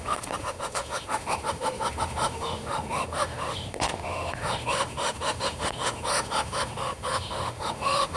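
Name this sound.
poultry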